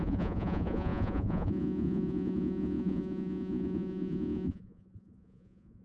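Small boat's outboard motor running at speed, with wind and water rush over it, then a steady engine drone. About three-quarters of the way through it cuts off abruptly to a faint low hum with a few light clicks.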